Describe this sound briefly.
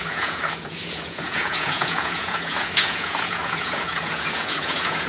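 A bowl of liquid masala sauce (yogurt, oil, lemon juice and spice pastes) being mixed vigorously, a steady wet churning and swishing.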